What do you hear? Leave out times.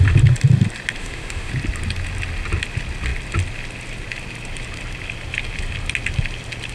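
Underwater ambience on a breath-hold dive.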